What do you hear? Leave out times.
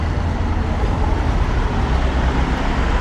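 City street traffic.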